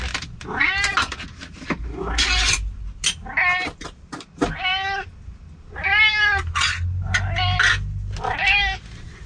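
Domestic cat meowing loudly and insistently, about eight meows in a row, each rising then falling in pitch: a hungry cat demanding her dinner at feeding time. A few short sharp clicks come in between the meows.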